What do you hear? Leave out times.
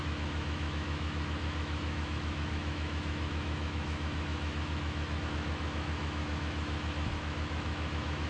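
An engine idling steadily with a low, even hum.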